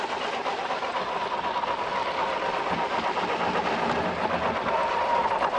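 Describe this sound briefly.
1/10-scale RC crawler truck on a CC01 chassis driving, its 55-turn Tekin brushed electric motor and gearbox giving a steady whine over the hiss of its tyres on icy pavement.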